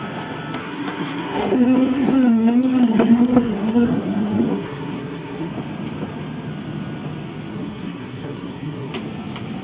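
Steady hiss of an Airbus A380 cabin's air conditioning on the ground, with a louder wavering pitched sound for about three seconds in the first half and a few sharp clicks in the middle of it.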